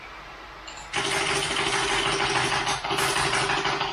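Printer running a job: a steady motor hum with rapid ticking that starts about a second in, breaks off briefly about three seconds in, and then runs on.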